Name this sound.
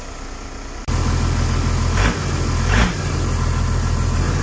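diesel engine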